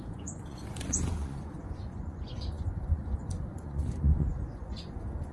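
Small songbirds feeding on snow: a few short, high chip notes and a flutter of wings as birds come and go, over a steady low rumble.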